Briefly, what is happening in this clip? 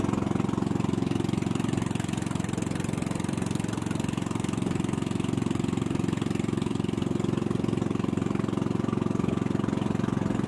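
Small boat engine running steadily as the boat moves along, a low even hum with several held tones.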